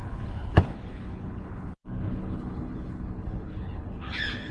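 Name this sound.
security door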